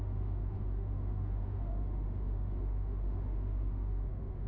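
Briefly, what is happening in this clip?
Semi-truck engine drone and tyre-and-road noise heard inside the cab while cruising at highway speed.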